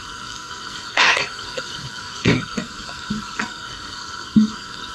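A few separate knocks and clinks of cookware being handled. The loudest comes about a second in and a sharp click follows about a second later. Smaller knocks come after, over a faint steady hum.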